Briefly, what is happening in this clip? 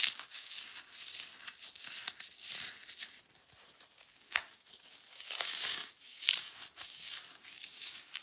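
Dry floral foam coated in cornstarch and baby powder being crushed and crumbled by hand: a dense crunching crackle full of sharp snaps.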